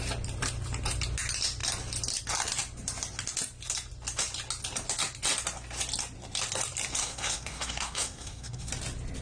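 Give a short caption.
Clear plastic shrink wrap being peeled and torn off a small plastic toy capsule, crinkling and crackling irregularly.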